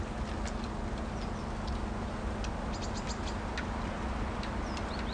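Small birds giving short, high chirps and quick downward whistles, scattered and irregular, over a steady low hiss and a faint low hum.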